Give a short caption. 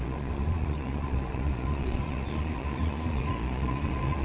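Sydney Trains Waratah double-deck electric train running into the platform.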